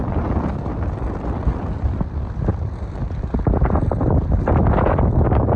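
Wind buffeting the microphone: a gusty rumbling noise that grows louder and more uneven in the second half.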